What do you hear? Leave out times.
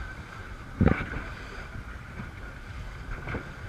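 Power RIB driven by twin Yamaha 350 hp four-stroke V8 outboards underway, the engines running steadily under wind noise on the microphone and water against the hull.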